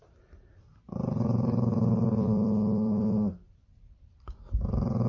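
A small dog growling: two long, low, steady growls with a short pause between them, the second starting near the end.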